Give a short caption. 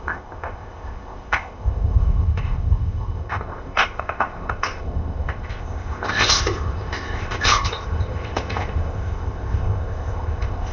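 Scattered sharp clicks and clinks, about seven, of pliers and loose parts being handled on the opened LCD TV's metal chassis and circuit board.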